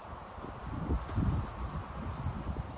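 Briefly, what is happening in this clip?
Insects keep up a steady, high, pulsing trill.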